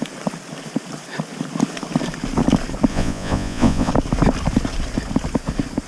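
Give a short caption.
Mountain bike rattling and clattering over a rough trail.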